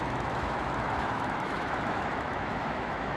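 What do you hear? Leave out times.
Road traffic noise: a steady wash of vehicles on a busy main road.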